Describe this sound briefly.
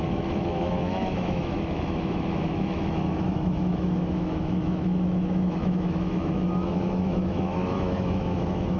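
Ski-Doo two-stroke E-TEC snowmobile engine running at trail speed, with wind on the microphone.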